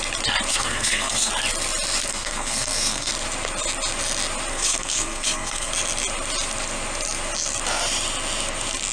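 A flexible silicone mold being bent and peeled off a cured epoxy resin coaster by hand: scattered soft rubbery rustling and scraping, with one sharp click about two seconds in.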